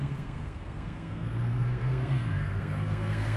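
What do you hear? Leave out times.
City street traffic: motor vehicles passing with a steady low engine rumble.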